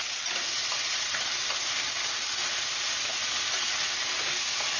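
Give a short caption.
Bitter melon, tofu and pork sizzling in a frying pan while a wooden spatula stirs them, scraping and tapping the pan many times over a steady frying hiss.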